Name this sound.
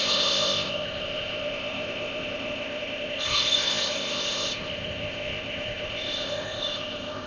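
table saw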